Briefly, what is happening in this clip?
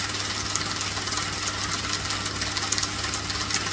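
Small model oscillating engines running in a string of short clips.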